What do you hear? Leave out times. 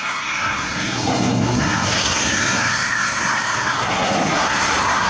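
An aircraft flying over, its engine noise growing steadily louder.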